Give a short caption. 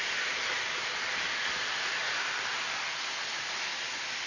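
O gauge model train (Williams B&O EMD GP9 locomotive pulling a few cars) running on three-rail track.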